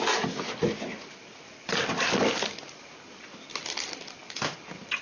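Plastic packaging crinkling and rustling in several short bursts, the loudest about one and a half seconds in, as the toy's clear blister tray and cardboard box are handled.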